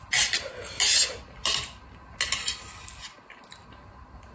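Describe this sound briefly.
Metal chopsticks clicking and scraping on a stainless steel plate while picking up leftover noodles, in runs of quick clicks with pauses between.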